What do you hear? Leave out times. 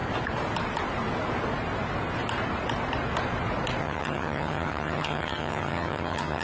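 Female pileated woodpecker pecking and chiselling into a conifer trunk while foraging.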